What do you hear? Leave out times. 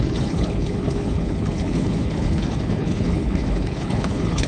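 Jet airliner landing, heard from inside the cabin: a steady loud rumble of engines, airflow and wheels.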